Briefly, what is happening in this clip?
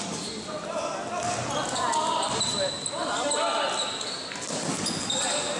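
Indoor basketball game: players and spectators shouting and calling out over one another, with the ball bouncing on the court and sneakers squeaking on the floor, echoing in the gym hall.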